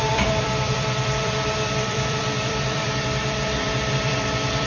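Behringer HBP 530 bandsaw running: a steady machine hum with several steady tones. About half a second in there is a faint click and the tones change, as the machine switches its operation.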